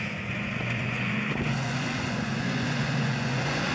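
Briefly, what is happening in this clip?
A tractor's diesel engine running.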